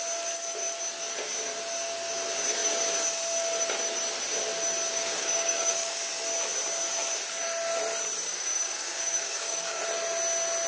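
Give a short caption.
Vacuum cleaner motor running with a steady high whine.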